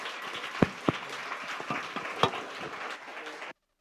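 Audience applauding, with a few sharper single claps standing out. The applause cuts off suddenly near the end.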